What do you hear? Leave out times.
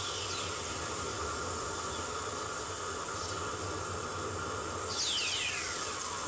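Whistlers from the Polar satellite's Plasma Wave Instrument wideband receiver: VLF radio waves from lightning, played as audio.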